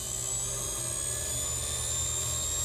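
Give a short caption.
Pedal-controlled electric motor driving a Boley watchmaker's lathe through its countershaft and leather belts, running up to speed.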